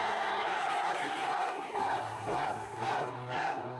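Rap battle audience shouting and cheering together, many voices at once, in reaction to a punchline.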